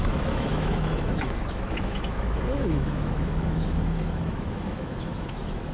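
Wind buffeting the microphone of a camera on a moving bicycle, a steady rushing rumble mixed with street noise.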